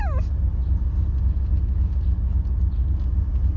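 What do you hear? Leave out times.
Puppies whimpering and yelping in short high-pitched cries.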